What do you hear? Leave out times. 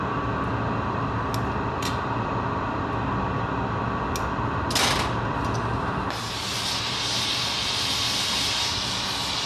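Steady low workshop roar with a series of sharp metallic clicks and taps of glassworking tools.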